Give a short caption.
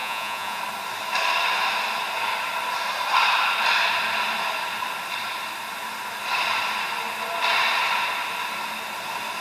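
Ice hockey skates scraping and swishing on the rink ice in irregular strokes, over a steady arena hum.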